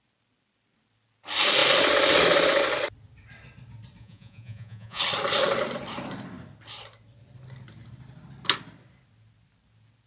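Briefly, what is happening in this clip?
Sewing machine stitching a seam in stop-start runs.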